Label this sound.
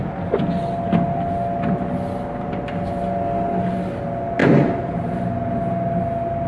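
glass pane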